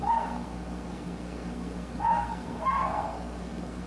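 Three short, high-pitched animal cries, one near the start and two close together past the halfway point, over a faint steady background hum.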